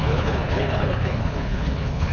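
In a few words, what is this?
vehicle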